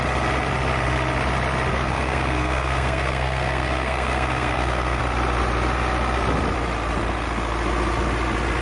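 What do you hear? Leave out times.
Belarus 820 tractor's four-cylinder diesel engine running steadily under load while pulling a plough through soil.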